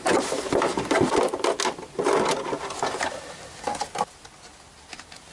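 Plastic milk bottle being cut open, its thin plastic crackling and snapping in a quick irregular run of clicks that thins out and stops after about four seconds.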